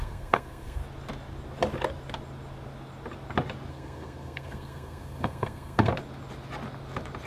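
Plastic engine cover on a 3.5 L V6 being pressed and snapped down onto its mounts: a scattered series of short clicks and knocks, the loudest about five and a half seconds in, over a steady low hum.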